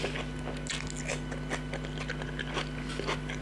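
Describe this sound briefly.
Close-miked eating: someone gnawing and chewing chicken meat off the bone, a dense run of wet smacks and clicks of the lips and mouth. A steady low hum runs underneath.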